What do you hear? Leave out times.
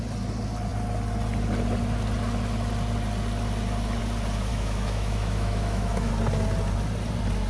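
Excavator's diesel engine running steadily over the rush of muddy water pouring through a freshly dug drainage canal.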